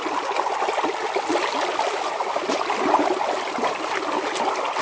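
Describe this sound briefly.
Water splashing and trickling as clothes are scrubbed and wrung out by hand in plastic buckets.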